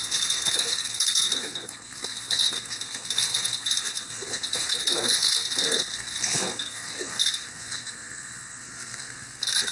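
Two puppies whining and whimpering in short falling cries as they jump at a chain-link fence, with repeated metallic rattling from the fence.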